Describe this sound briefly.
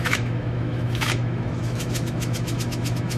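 Kitchen scissors snipping green onion over a pot.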